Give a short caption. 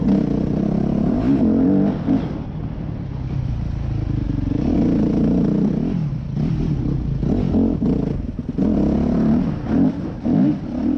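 Yamaha YZ250F's four-stroke single-cylinder engine heard on board, opening up on the throttle and dropping back off over and over. Scattered clatter and knocks come from the bike over rough ground.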